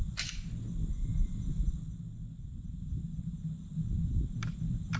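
Steady high chirring of insects such as crickets, over a low rumble. A sharp click about half a second in and a few fainter clicks near the end.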